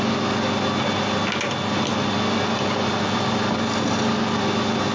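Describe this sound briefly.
Metal lathe running, with a steady motor and gear hum throughout.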